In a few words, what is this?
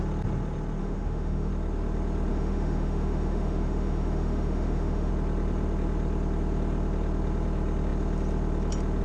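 engine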